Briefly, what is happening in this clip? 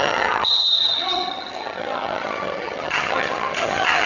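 Indoor basketball game: a basketball bounces on the hardwood gym floor, with short high squeaks and shouting voices from players and spectators, all echoing in a large hall.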